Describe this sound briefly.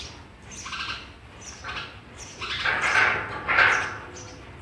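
House sparrows chirping: a steady run of short, high chirps with several louder clusters, while an adult feeds nestlings at the nest hole.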